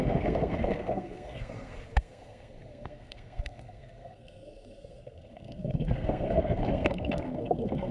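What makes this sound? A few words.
scuba bubbles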